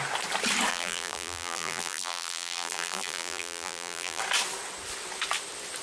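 Shallow water trickling along a muddy ditch, with a brief louder rush of noise a little over one and a half seconds in and a few sharp clicks in the second half.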